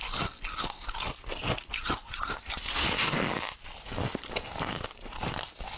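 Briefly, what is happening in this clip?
Freezer frost being bitten and chewed.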